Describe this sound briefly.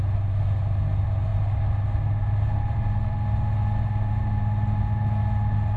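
SYM Citycom 300i scooter's single-cylinder four-stroke engine running at a steady cruising speed, its pitch holding level throughout.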